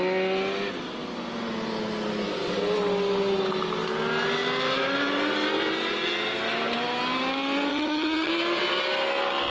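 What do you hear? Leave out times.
Yamaha R1 inline-four race engine at full throttle, heard from on board: its note climbs through the gears, dropping briefly at each upshift.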